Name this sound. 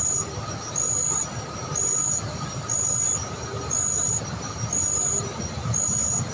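insect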